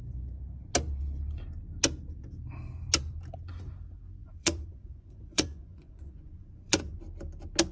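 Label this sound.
circuit breaker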